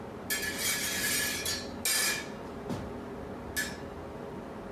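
Steel smallsword blades scraping along each other as they engage, then a sharper clash of metal about two seconds in, and a short scrape near the end.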